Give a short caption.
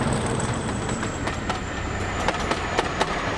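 A British Rail Class 40 diesel locomotive (English Electric 16-cylinder turbocharged engine) approaches and passes, its turbocharger giving the high 'whistler' whine over the engine's running.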